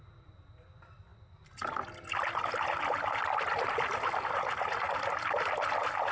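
Hands splashing and swishing through a tub of soapy water, scrubbing a toy clean, starting about one and a half seconds in as a dense run of quick splashes.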